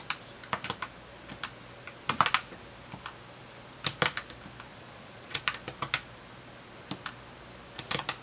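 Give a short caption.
Keys of a plastic desk calculator being pressed, irregular clicks, singly and in quick runs, as a column of figures is added up.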